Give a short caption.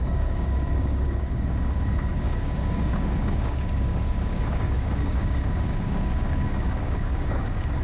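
Helicopter in flight with its doors off: rotor and engine running steadily under heavy rushing wind on the microphone, with a steady high whine.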